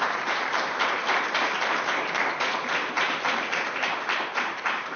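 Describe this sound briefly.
Audience applauding.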